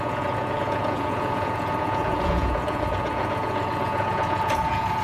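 A 1/3 HP bench drill press's electric motor running steadily with an even whine, two light clicks near the end.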